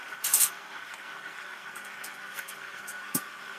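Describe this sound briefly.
Metal wire shelving parts scraping and clinking as they are handled and fitted together: about five short scrapes and a light click.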